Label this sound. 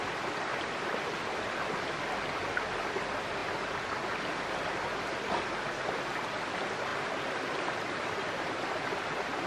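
stream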